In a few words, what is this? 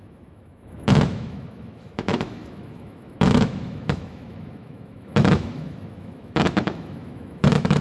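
fireworks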